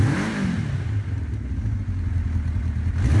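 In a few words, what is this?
motorcycle engine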